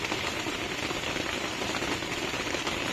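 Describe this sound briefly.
Fish-egg bora curry boiling in the pan.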